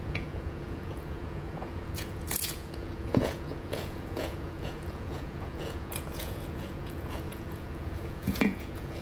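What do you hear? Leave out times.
A person eating by hand, chewing and crunching mouthfuls of rice with raw vegetables, with scattered sharp clicks. A steady faint hum runs underneath.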